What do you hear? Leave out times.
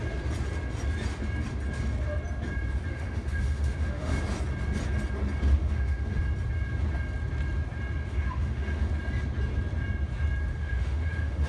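Loaded coal cars of a freight train rolling past close by: a steady heavy rumble of steel wheels on rail, with scattered clicks as the wheels cross rail joints and a faint steady high-pitched ringing.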